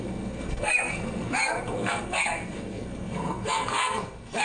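A dog barking in about five short, separate barks.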